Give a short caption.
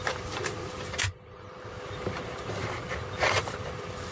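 Small plastic clicks and knocks as the parts of a desoldering gun are handled and fitted together: the clear solder chamber with its spring and the black end cap.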